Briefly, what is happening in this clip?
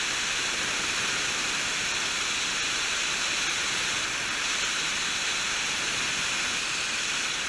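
Helicopter in flight heard from inside the cabin: a loud, unbroken rushing drone of engine and rotor with a steady high whine over it.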